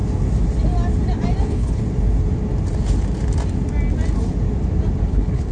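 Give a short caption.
Steady cabin noise of an Airbus A320 airliner in descent, heard from inside the cabin: the even rush of engines and airflow over the fuselage, with a faint steady hum running through it.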